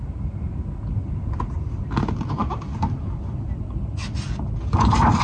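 Soft rustling and light tapping of a picture book's paper pages being handled and turned, with a louder rustle about four and a half seconds in.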